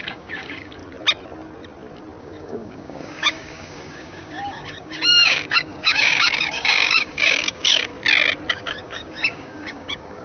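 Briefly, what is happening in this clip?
Terns calling.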